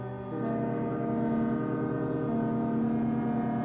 Port of Piraeus - Ships Horns Concert for Epiphany
Ship Horn Tuning.
For the Epiphany, boat make sounds their horn at the same time in the port of Athens, Greece.
Recorded by a AB stereo setup B&K 4006 in Cinela Leonard windscreen
Sound Devices 633 recorder
Recorded on 6th of january 2017 in Pyraeus Port
Περιφέρεια Αττικής, Αποκεντρωμένη Διοίκηση Αττικής, Ελλάδα, 6 January